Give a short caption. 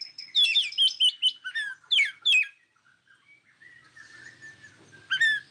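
Oriental magpie-robin singing loud phrases of rapid, varied whistled and chattering notes, separated by short pauses; some phrases carry a long, thin, high held note.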